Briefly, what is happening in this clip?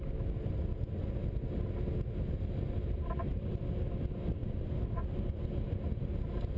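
Airflow rushing over the microphone of a wing-mounted camera on a hang glider in flight: a loud, steady low rumble of wind noise.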